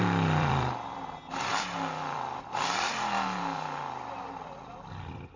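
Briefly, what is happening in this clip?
Car engine revving, its pitch sweeping down over and over with a couple of rising runs later. The sound breaks off abruptly several times, as if cut together.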